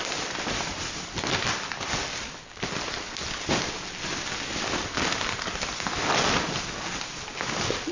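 Plastic and paper mailing-bag packaging rustling and crinkling in a string of short crackles as a soft parcel is torn open and a garment in a clear plastic bag is pulled out.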